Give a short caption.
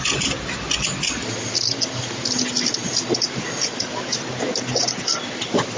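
Scissors cutting through felt: a quick run of faint, crisp snips as the blades close again and again.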